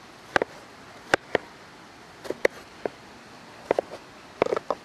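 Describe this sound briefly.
Kitchen knife cutting through watermelon and knocking against a wooden cutting board.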